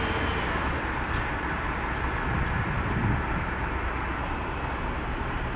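Steady engine rumble with a broad hiss, holding an even level throughout.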